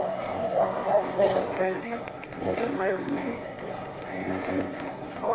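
A dwarf race car's engine rising steadily in pitch as it accelerates, breaking off about one and a half seconds in, with indistinct voices of people talking over it.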